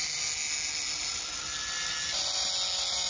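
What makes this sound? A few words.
angle grinder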